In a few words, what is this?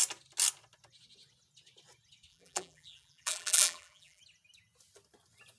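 ratchet wrench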